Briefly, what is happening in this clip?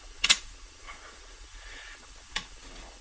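A 12mm socket on a long torque wrench breaking loose a tightened cylinder-head bolt on a Honda VFR800Fi V4 engine: a few light clicks as the socket and wrench are worked on the bolt.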